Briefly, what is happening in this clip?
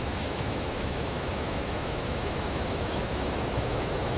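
Steady high-pitched insect chorus.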